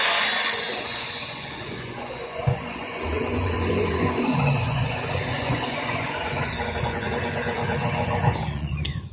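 Dremel 3000 rotary tool's motor running with a high whine. Its pitch drops slightly about six and a half seconds in, then it winds down with a falling whine and stops about a second before the end, with low knocks underneath.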